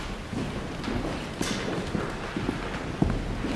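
Footsteps of many people, hard-soled shoes knocking irregularly on a hall floor as a crowd moves about and leaves, over a low hubbub.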